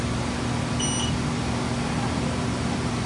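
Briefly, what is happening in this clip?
Mitutoyo Bright 916 coordinate measuring machine's axis drives whirring in two short runs as the probe head moves, over a steady low hum.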